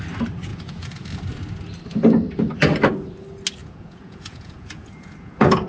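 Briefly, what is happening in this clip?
Hand tools clicking and clinking against metal parts in a truck's engine bay, an uneven run of small clicks with a few louder knocks.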